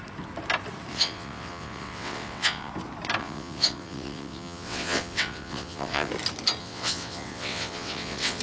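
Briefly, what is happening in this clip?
Hi-Lift farm jack being pumped to raise the rear of a Toyota Land Cruiser: sharp metallic clicks and clacks at irregular intervals as its climbing pins catch in the holes of the steel bar.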